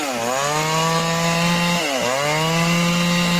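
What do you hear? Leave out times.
Stihl two-stroke chainsaw ripping timber into rafters.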